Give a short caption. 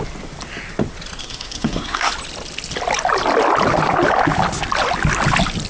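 Canoe paddles pulling through river water in uneven swishing strokes, with occasional sharp knocks.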